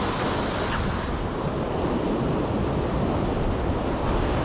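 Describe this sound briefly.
Ocean surf surging and washing against a rock ledge.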